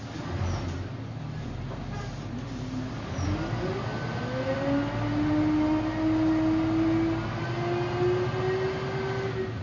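Volvo B10M bus drivetrain with ZF automatic gearbox heard from inside the cabin, pulling away under power. About three seconds in, a whine rises in pitch and climbs slowly as the bus gathers speed, then drops off sharply near the end as the gearbox changes up.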